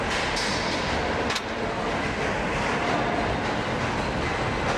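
Two 60-pound combat robots fighting: a steady, loud mechanical rumble and clatter from their motors and weapons, with one sharp hit about one and a half seconds in.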